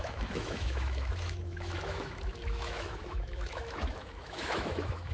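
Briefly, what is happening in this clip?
Water splashing and sloshing irregularly, with a low rumble underneath.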